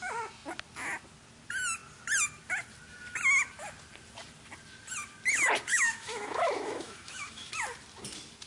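Bichon puppies at play, making short high squeaky yips and whines with small growls; the loudest yelps come about five and a half seconds in.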